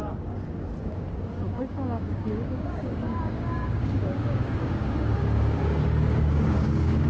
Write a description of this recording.
Panorama sonoro: trechos de vendedores informais pregoando diferentes produtos no Calçadão de Londrina. Um, em especial, estralava um cinto para chamar atenção dos pedestres. Sound panorama: excerpts from informal vendors preaching different products on the Londrina boardwalk. One, in particular, would buckle up a belt to draw the attention of pedestrians.